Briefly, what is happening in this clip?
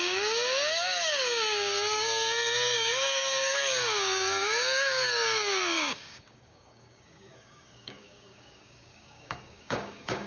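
Dremel rotary tool with a cutoff wheel grinding through the steel welds of a transmission clutch damper.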